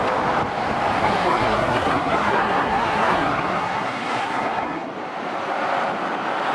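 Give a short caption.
Steady motorway traffic.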